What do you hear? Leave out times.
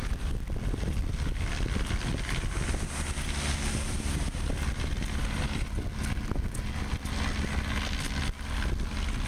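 Steady drone of a small banner-towing propeller plane's engine overhead, mixed with wind rumbling on the microphone.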